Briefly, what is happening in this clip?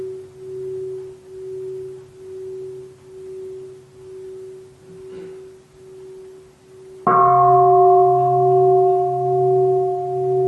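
Large Buddhist bowl bell (the bell of mindfulness) ringing.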